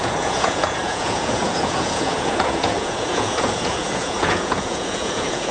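A 15-inch-gauge railway carriage rolling slowly along the track, heard from on board: a steady wheel rumble with irregular clicks over the rail joints.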